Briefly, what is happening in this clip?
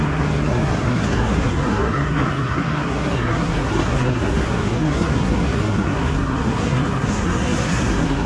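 A large pack of off-road dirt bikes racing off from a mass start, many engines running hard together, the rider's own two-stroke KTM 250 EXC among them.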